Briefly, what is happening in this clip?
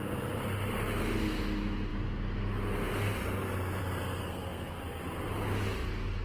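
Porsche sports cars, 911s and a Boxster with flat-six engines, driving past one after another with their engines pulling steadily. The sound changes abruptly a few times as the shots cut.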